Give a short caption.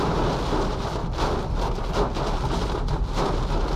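Heavy rain drumming on a car's roof and windscreen, heard from inside the cabin, as a dense, steady hiss over a low rumble.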